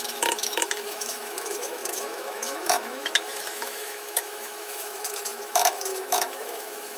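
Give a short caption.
Kitchen handling sounds: repeated short clicks and knocks of utensils, pans and plastic food containers being picked up and set down at a stovetop, over a steady hum.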